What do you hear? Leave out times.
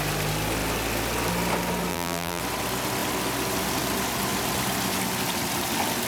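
Steady rush and splash of a small tiered rock waterfall spilling into a koi pond.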